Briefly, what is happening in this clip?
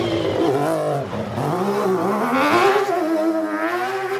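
Rally car engine revving hard at full attack, its pitch climbing and dropping again and again with gear changes and lifts off the throttle. Several short passes are spliced together.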